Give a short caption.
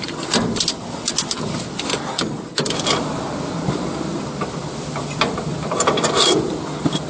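Ratchet wrench clicking as the rocker-arm assembly bolts on a Nissan SD22 diesel's cylinder head are undone.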